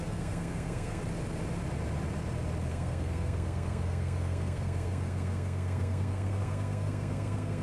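Piper Archer's four-cylinder Lycoming engine and propeller running steadily in flight, heard from inside the cockpit. About one and a half to two and a half seconds in, the engine note drops lower and carries on steady.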